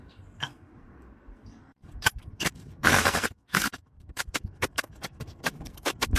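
Hammer driving nails through a metal hold-down bracket into a timber wall frame: a quick run of sharp blows, about five a second, broken by a few longer harsh noisy bursts.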